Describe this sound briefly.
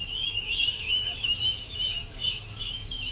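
A steady chorus of small birds chirping.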